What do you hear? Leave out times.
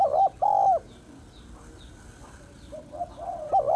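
Spotted dove cooing.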